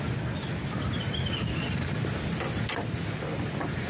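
Steady low outdoor rumble with a few short sharp clicks in the second half.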